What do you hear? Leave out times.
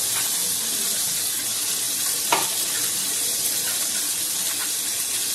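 A pan of dal boiling hard: a steady bubbling, sizzling hiss, with a few short sharp knocks scattered through it.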